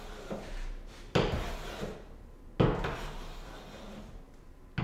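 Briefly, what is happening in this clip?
No. 4½ smoothing plane taking repeated strokes along a maple board, about eight in all, each starting with a sharp scrape and trailing off into a shaving swish. The iron is set for very light shavings and is due for honing.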